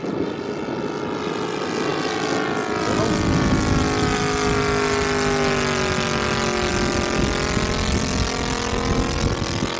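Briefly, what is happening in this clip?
Kolm 155 engine and propeller of a large radio-controlled model Spitfire in a fly-past.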